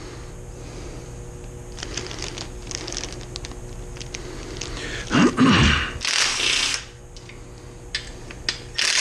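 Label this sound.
impact driver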